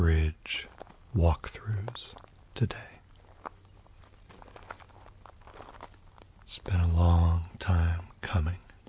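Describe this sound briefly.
Insects singing in a steady, high-pitched chorus that runs throughout, with a few footsteps crunching on a gravel path.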